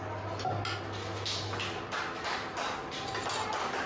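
A spoon clinking and scraping against a plastic blender jar and a bowl as yogurt is spooned in, with a sharper knock about half a second in and a run of lighter clicks after.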